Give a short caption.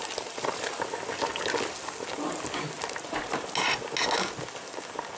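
A large pot of beef broth simmering on the hob, giving a steady bubbling hiss.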